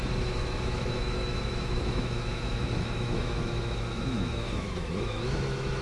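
Honda CBR400RR's inline-four engine running under way, heard through a helmet-mounted camera's microphone over a steady low rumble. About four seconds in, the engine note dips and then climbs back.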